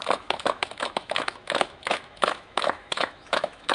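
A small group of people clapping their hands, the claps uneven and not in time with each other.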